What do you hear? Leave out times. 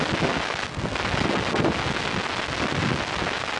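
Wind buffeting an outdoor microphone: a steady rushing hiss with gusty low rumbles that swell and fade.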